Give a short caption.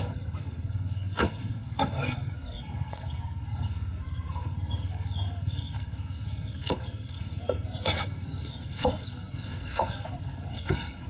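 A meat cleaver chopping on a thick wooden tree-trunk chopping block: irregular single strikes.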